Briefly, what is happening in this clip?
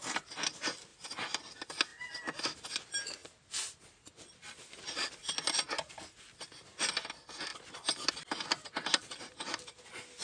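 Hand socket ratchet clicking in quick, uneven runs of strokes as a bolt on a car's upper suspension control arm is turned, with small metallic clinks of the tool against the fitting.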